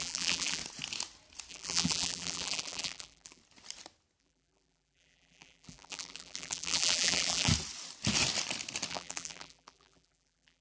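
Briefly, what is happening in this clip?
Plastic wrapping crinkling and rustling in bursts, with short pauses, as bagged fireworks are handled and lifted out of a cardboard box.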